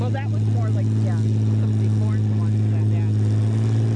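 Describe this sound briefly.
Farmall tractor engine running at full throttle under load as it drags a weight-transfer sled, a loud steady drone whose pitch slowly climbs.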